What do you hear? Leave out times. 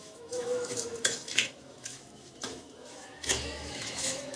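Metal spoon scraping and clinking against a steel plate while stirring a coarse, oily ground spice mix, in irregular strokes with a few sharper clinks.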